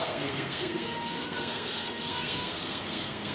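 A chalkboard duster rubbing chalk off a blackboard in quick back-and-forth strokes, about four a second.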